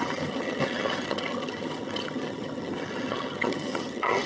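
A sharp knock as a ceramic pitcher is set down on the table, then a wooden spoon stirring risotto in a stainless steel saucepan: light scrapes and taps, with a sharper knock of the spoon against the pot about four seconds in. A faint steady hum runs underneath.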